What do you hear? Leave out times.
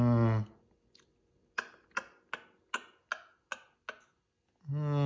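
A man's voice humming a wordless 'hmm' that falls in pitch.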